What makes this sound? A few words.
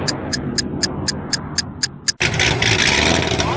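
car exhaust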